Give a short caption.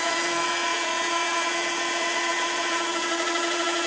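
Mini metal lathe turning a titanium ring while it is hand-sanded, with a steady rubbing hiss.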